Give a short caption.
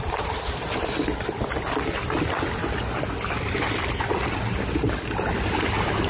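Wind rumbling on the microphone over the wash of shallow water lapping against a rocky shore.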